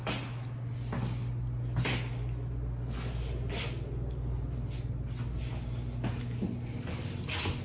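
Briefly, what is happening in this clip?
A door being handled and footsteps on a tile floor: a scatter of short knocks and clicks.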